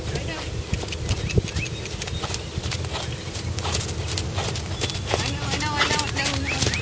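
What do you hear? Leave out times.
Hoofbeats of a horse trotting on sand arena footing, a run of soft footfalls.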